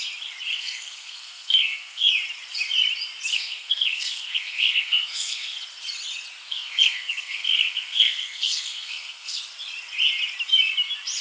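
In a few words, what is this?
birds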